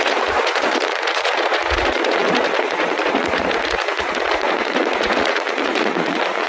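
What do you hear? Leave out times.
Wind and road noise of a moving car: a loud, steady rush with dense, quick crackling mixed in.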